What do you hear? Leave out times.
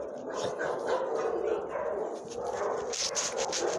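Dogs barking and yipping without a break, many at once, as in shelter kennels.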